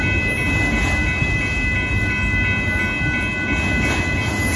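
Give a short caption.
Union Pacific auto-rack freight train rolling slowly past the crossing: a steady low rumble of wheels on rail, with the crossing bell ringing on one steady tone throughout.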